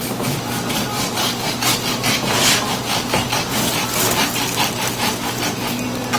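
A serrated kitchen knife sawing back and forth through a raw beef roast on a cutting board, in soft strokes about three times a second.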